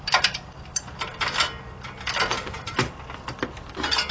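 Hand tools and metal parts clicking and clanking irregularly in a car's engine bay, a few sharp knocks in quick clusters, as a serpentine belt is worked over the pulleys and tensioner.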